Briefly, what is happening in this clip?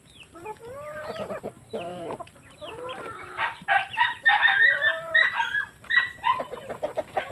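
A flock of hens and roosters clucking and squawking as they feed on green bananas.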